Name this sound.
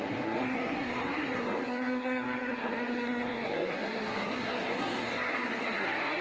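motorcycle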